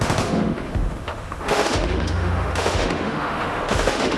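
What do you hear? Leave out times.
M14 rifle firing 7.62 mm rounds on full automatic: a couple of single cracks.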